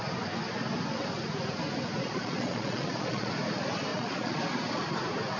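Steady background noise: an even hiss with a steady high-pitched band on top, unchanging throughout, with no distinct calls or impacts.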